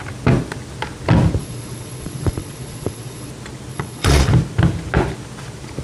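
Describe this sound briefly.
Irregular clicks and knocks from the hard plastic case of a Fluke 279 FC multimeter being pressed and handled on a table and turned over.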